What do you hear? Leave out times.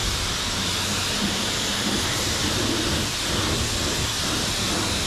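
High-pressure rinse wand at a self-serve car wash spraying a jet of water onto a car's bodywork and the ground: a steady hiss.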